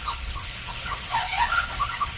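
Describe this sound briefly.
Many birds calling, with short calls repeated and overlapping all through, over a low rumble.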